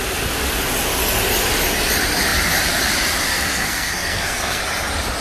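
Strong storm wind buffeting the phone's microphone: a steady low rumble under a rushing hiss that swells in the middle and eases off again.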